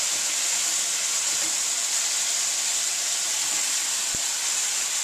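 Tinned whole tomatoes and their juice sizzling in a very hot oiled frying pan: a steady hiss, with a light tap about four seconds in.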